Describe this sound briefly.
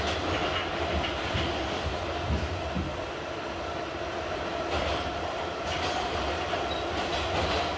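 R68 subway car running at speed through a tunnel, heard from inside the car: a steady low rumble with wheels clicking over rail joints and scattered sharper knocks.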